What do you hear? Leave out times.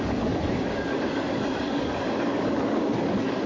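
Freight train passing close by at speed.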